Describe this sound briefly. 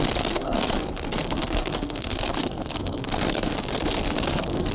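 Vehicle engine running while driving along a dirt track, mixed with heavy wind rumbling on the microphone.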